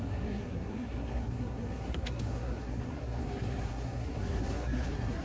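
Steady low rumble of background noise, with a couple of light clicks about two and a half seconds in.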